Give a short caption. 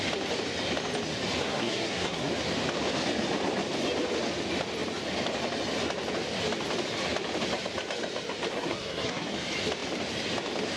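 Covered hopper cars of a freight train rolling past close by: a steady rumble with repeated wheel clicks over the rail joints.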